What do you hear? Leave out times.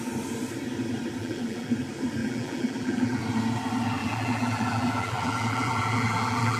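Marine blower on a homemade ice-chest air conditioner running with a steady whirring hum as it pushes air through a foil flex duct.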